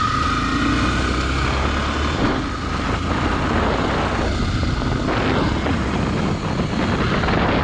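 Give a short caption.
Off-road motorcycle engine running while riding, with wind buffeting the microphone. The engine note rises and falls a few times with the throttle.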